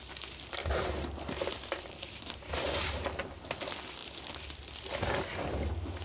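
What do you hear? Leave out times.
Hands squeezing and pressing into a heap of crumbled reformed gym chalk, giving gritty crunches and powdery hissing.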